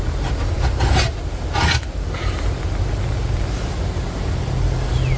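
Steel pry bar scraping and rubbing against a tractor tire's rubber bead and steel rim, with two strong scrapes about one and one and a half seconds in, as the bead is levered off the rim. A steady low hum runs underneath, and a few short falling bird chirps come near the end.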